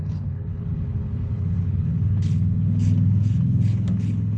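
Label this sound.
ratchet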